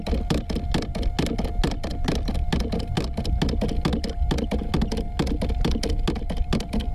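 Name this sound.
fish thumper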